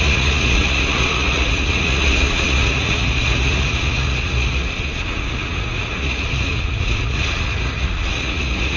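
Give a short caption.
Motorcycle engine running at a steady cruise, heard through heavy wind rush on a helmet-mounted camera.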